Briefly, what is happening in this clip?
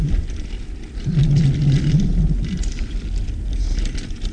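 Mountain bike riding fast down a dirt singletrack: a heavy low rumble of wind buffeting the camera microphone and tyres on the dirt, with small scattered clicks and rattles.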